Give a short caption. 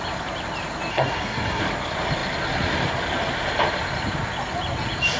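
Stopped bus's diesel engine idling steadily, with a few short sharp sounds on top.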